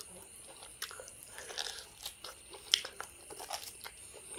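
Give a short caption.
Close-up biting and chewing as meat is gnawed off a beef bone, with many sharp, irregular clicks and crunches from the mouth and bone.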